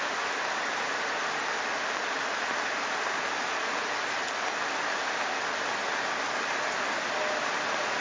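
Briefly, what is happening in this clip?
Heavy rain pouring steadily on wet pavement and leaves, an even, unbroken hiss.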